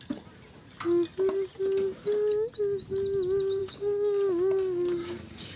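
Birds chirping, with a quick run of short, high, falling chirps in the middle, over a string of steady low whistle-like notes that stops a little before the end.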